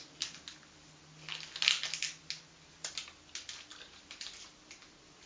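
Scattered crackles and crunches from a crunchy chocolate stick snack and its plastic wrapper being handled, with a denser cluster about two seconds in.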